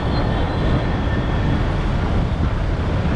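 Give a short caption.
Steady road traffic noise from a drive on a busy city highway, a dense rumble heaviest in the low end, with a few short high-pitched tones now and then.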